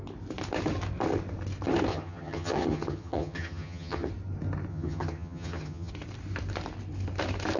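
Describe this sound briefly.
Dry lumps of sand-and-cement mix crushed and crumbled by hand on a sheet in a plastic tub: irregular gritty crunches and crackles.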